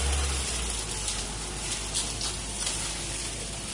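Fresh wet concrete being spread with rakes and hoes, an even wet scraping hiss, over the low, steady running of a concrete mixer truck. The truck's low rumble is strongest for about the first half-second.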